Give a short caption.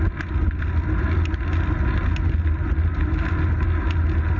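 Steady, loud low rumble of wind buffeting and road vibration on a seat-post-mounted GoPro Hero 2 as the road bike rides along, with no distinct events.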